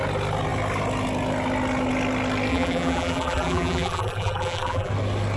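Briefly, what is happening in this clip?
Engines of loaded cargo boats running steadily as they pass close by through a river sluice gate, a continuous low hum over churning water.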